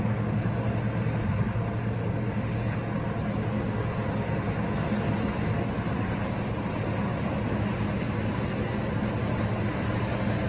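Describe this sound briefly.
New Holland CX 860 combine harvester working a wheat field: a steady loud engine drone under a dense rushing hiss from the header and threshing gear.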